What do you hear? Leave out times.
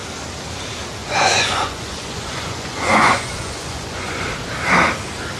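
A man breathing heavily.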